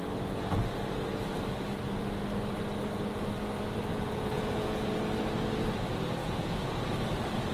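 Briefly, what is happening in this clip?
VW Golf GTI Mk8's turbocharged 2.0-litre four-cylinder engine under full-throttle acceleration from a standstill, heard from inside the cabin: the revs climb in each gear and drop back at four upshifts, while wind and road noise grow as speed builds.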